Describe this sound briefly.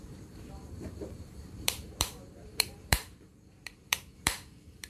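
A hammer taps a steel socket held over a small electric motor's shaft in its aluminium end housing.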